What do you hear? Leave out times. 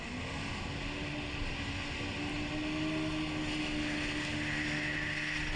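Yamaha jet ski engine running under throttle and building speed, its steady drone getting gradually louder.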